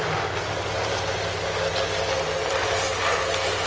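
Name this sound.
jeep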